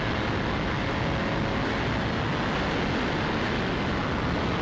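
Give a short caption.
Yamaha YZF-R1 sport bike riding at highway speed: a steady rush of wind over the microphone, with the inline-four engine running underneath at a steady pitch.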